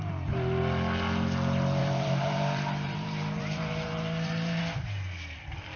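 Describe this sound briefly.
Historic rally car engine accelerating hard past the spectators.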